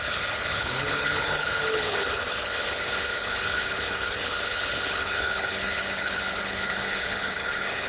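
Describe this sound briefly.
Milking machine's electric vacuum pump running steadily, a continuous high whine over a hiss.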